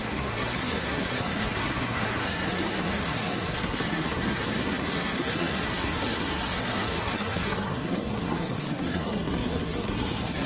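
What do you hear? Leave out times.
125cc TM two-stroke superkart engine running hard at high revs, its pitch climbing steadily along the straights.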